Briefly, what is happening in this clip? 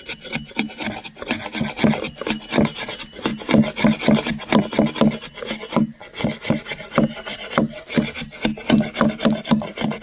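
A machete blade scraping and shaving down a wooden stick in quick, repeated strokes, carving a wooden stirring spoon.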